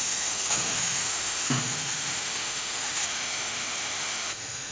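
Marinated prawns and onion-tomato masala sizzling as they fry in a pan, with a couple of knocks of a wooden spatula against the pan. The sizzle drops quieter about four and a half seconds in.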